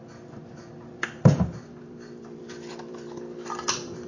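Plastic squeeze bottle of blue agave handled after pouring: a sharp click, then a knock about a second in as it is closed and put down on the counter, with another click a couple of seconds later. A steady low hum runs underneath.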